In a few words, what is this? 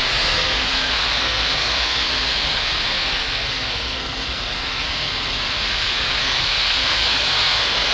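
marimba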